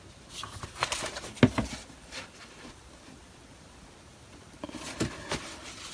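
Sheets of grey cardboard and packaging card being handled on a cutting mat: light taps, slides and rustles, clustered in the first two seconds or so and again near the end, with a quiet stretch between.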